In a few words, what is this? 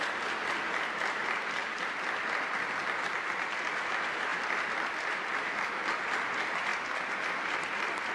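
applause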